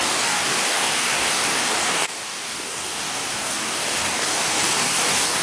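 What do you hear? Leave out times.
Whitewater rapids churning around a kayak, loud and rumbling close on the microphone.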